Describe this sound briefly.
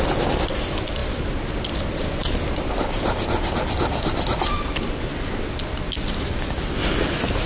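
An eraser rubbing and scratching on drawing paper as pencil shading is rubbed out, in quick back-and-forth strokes.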